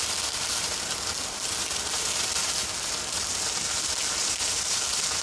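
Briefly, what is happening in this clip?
Ground fountain firework burning: a steady hiss full of small crackles.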